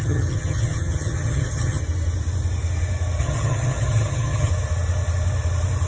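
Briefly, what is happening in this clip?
Chevrolet Camaro engine idling steadily, a loud even low drone.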